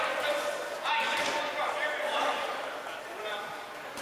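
Players' voices calling out, echoing around a large gymnasium, with a dodgeball thudding once on the hardwood floor about a second in.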